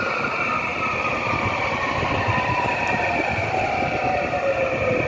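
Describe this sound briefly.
Končar HŽ series 6112 electric multiple unit braking into a station.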